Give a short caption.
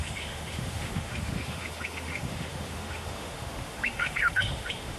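Bulbuls calling back and forth in short bursts of quick chirps.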